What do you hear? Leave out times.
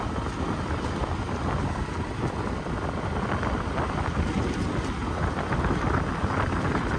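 Wind rushing and buffeting over the microphone of a Honda Wave 110 motorcycle riding along a road, with the bike's engine and road noise underneath.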